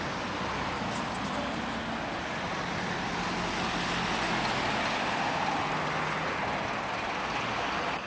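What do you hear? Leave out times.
Road traffic: motor vehicles driving past, with an engine's low hum under the tyre and road noise.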